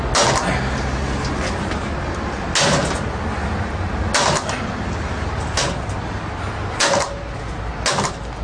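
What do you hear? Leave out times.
A steel pry bar levering and knocking against a steel expanding security gate at its lock.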